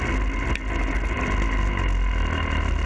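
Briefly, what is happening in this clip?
Husqvarna TE300i fuel-injected two-stroke dirt bike engine running under riding load, its pitch rising and falling as the throttle changes. A constant low rumble and occasional sharp knocks run underneath it.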